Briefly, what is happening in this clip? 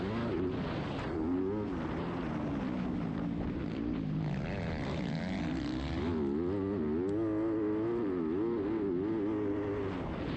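Yamaha YZ250F's 250 cc four-stroke single-cylinder engine under race throttle, heard from on the bike, its pitch rising and falling again and again as the rider gets on and off the throttle and shifts through the track's straights and corners.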